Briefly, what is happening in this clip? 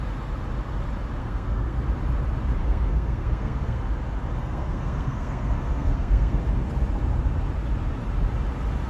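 A car driving along: a steady low rumble of road and engine noise.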